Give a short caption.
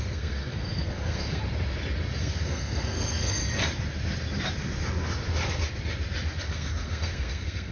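CSX freight train of tank cars rolling past.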